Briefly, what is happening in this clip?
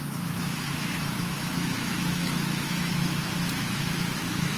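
Steady low hum of a distant engine running over an even outdoor hiss.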